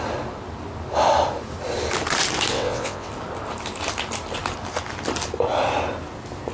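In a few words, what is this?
breathing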